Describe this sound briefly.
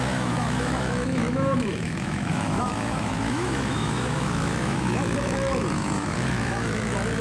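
Trail motorcycles racing on a dirt track at a distance, a steady mixed drone of several engines under load.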